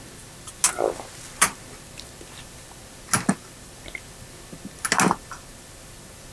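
Sharp little clicks and taps as a head setup gauge is handled and fitted against the heads of a cassette deck transport. There are single clicks and pairs a second or two apart, and the loudest cluster comes about five seconds in.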